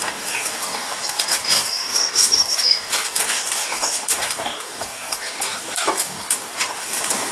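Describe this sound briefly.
Irregular light crackles and rustles throughout.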